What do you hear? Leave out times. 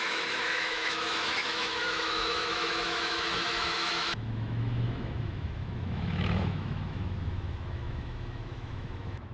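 Car wash vacuum running steadily with a fixed whine, its nozzle drawn over a fabric convertible top.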